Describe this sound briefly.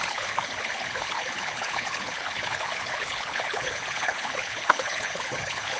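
A stream running steadily, with scattered short clicks from hands handling and rubbing chili paste onto a skewered squid.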